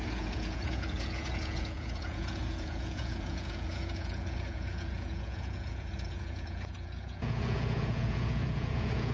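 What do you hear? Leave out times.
Ursus C-360 tractor's four-cylinder diesel engine running steadily under load.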